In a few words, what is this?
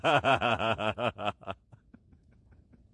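laughter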